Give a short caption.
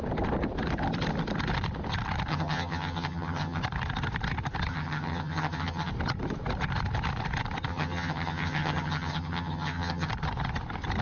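Road bicycle ride heard through a GoPro: a steady rumble of tyres and road vibration with dense, continuous clicking and rattling, and wind on the microphone.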